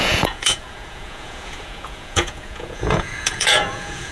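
A gas hob being lit under a metal stovetop kettle: a few sharp clicks and metallic knocks. The loudest, about three and a half seconds in, rings briefly.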